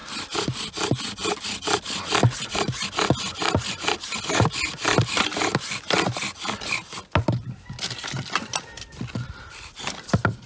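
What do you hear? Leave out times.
Bow drill worked hard: a sage spindle grinds in a sage hearth board with quick, even back-and-forth strokes of the bow.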